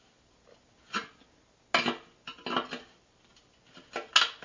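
Needle-nose pliers gripping and twisting the rusty pressed-steel roof tabs inside a vintage Tonka truck cab: a few sharp metallic clicks and scrapes with short pauses between, the loudest near the end.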